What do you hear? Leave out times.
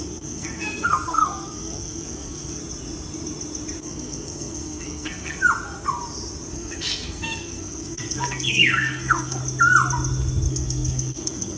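Small birds chirping.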